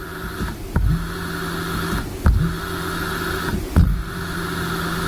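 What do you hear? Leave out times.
Brushless servo motor driven by a GaN (EPC2152) three-phase inverter at 50 ns dead time, running through repeated motion cycles.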